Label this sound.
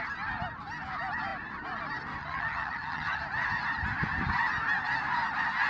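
snow goose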